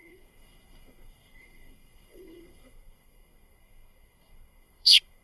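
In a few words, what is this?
chicken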